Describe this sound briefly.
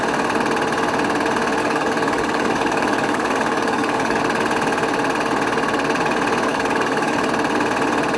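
Steady, unchanging mechanical whir and hiss with a constant hum, not the engines of the motorcycles on screen.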